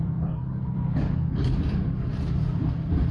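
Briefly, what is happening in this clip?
SBB regional train running, heard from inside the carriage: a steady low rumble with a few sharp clicks and knocks.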